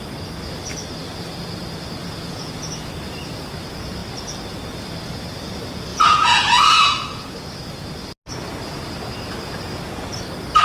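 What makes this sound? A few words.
junglefowl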